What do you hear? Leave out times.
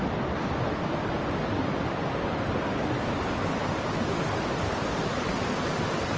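Waterfall pouring close by: a loud, steady rush of falling water.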